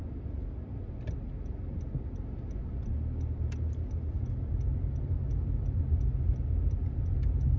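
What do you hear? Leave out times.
Car cabin noise while driving slowly: a steady low engine and road rumble, with a few faint sharp clicks.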